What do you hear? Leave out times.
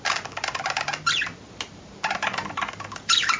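Budgerigar quietly chattering and warbling to its reflection in a mirror.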